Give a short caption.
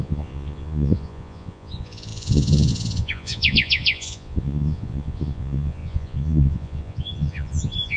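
Bluethroat singing.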